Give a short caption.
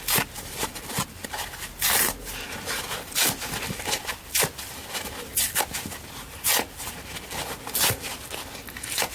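Soft sponge foam being torn by hand.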